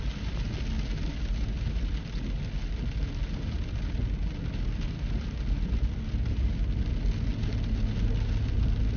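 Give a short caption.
Motor vehicle driving on a wet highway in rain: a steady road and engine rumble with a hiss of rain and tyre spray.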